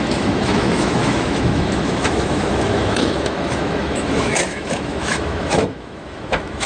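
Rustling handling noise as a hand-held camera is lowered to a concrete floor, then five sharp clicks and knocks in the second half, the loudest about five and a half and six and a half seconds in. No engine is running.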